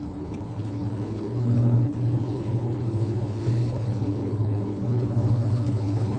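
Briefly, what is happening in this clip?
Low steady drone aboard a ship in a gale at sea, over a rush of wind and sea noise.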